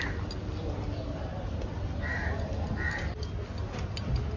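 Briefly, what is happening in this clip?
A bird calling in a steady series of about six short calls.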